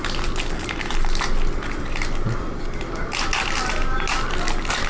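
A stack of glossy trading cards being flipped through by hand. The cards slide and snap against each other in a run of quick rustles and clicks, busiest about halfway through and again near the end.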